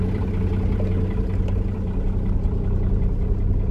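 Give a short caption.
Iveco 137.17 truck's diesel engine idling steadily.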